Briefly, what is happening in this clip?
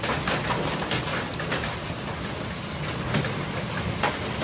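Scattered light clicks and taps of wires and a soldering iron being handled while leads are soldered onto a small transformer's terminals, over a steady low hum.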